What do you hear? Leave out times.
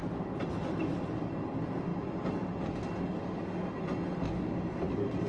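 Diesel railcar running on the Hisatsu Line, heard from inside the car.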